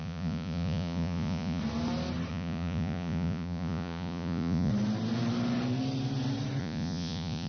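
A pack of 1600cc banger racing cars revving and accelerating past, several engines overlapping at once, their pitch rising and falling as they go by.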